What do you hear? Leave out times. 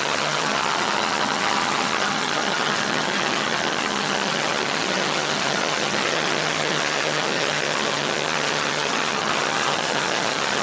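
Tall plunge waterfall falling into its pool: a loud, steady rush of water.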